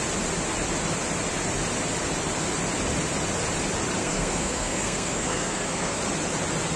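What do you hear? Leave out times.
Torrential rain pouring down in a steady, even hiss.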